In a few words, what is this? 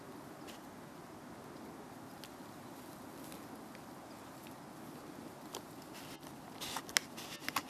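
outdoor ambience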